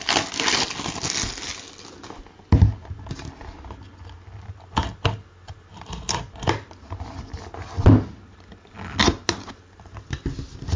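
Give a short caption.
Plastic seal being cut and torn off a sealed cardboard box and crinkled.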